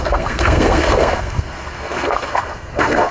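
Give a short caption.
Shallow water lapping and sloshing in uneven surges.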